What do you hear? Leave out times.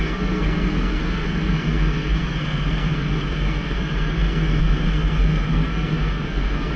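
Electric indoor go-kart running at speed, its motor giving a steady whine over a low rumble.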